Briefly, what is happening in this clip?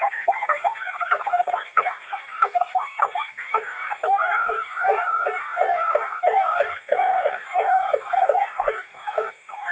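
Combined recorded calls of rails.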